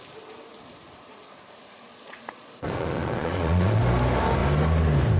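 A car passing close by: after a quiet start of faint background hiss, an engine's low hum comes in suddenly about two and a half seconds in and rises then falls in pitch as it goes past.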